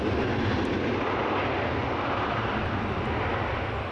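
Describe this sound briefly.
Twin turbofan engines of a Cessna 680 Citation Sovereign business jet during its landing rollout.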